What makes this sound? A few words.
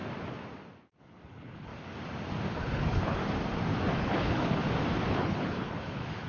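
noise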